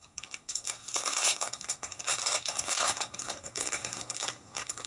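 Plastic packaging of a set of metal craft cutting dies crinkling and rustling as it is handled and opened by hand, with one sharp click about three seconds in.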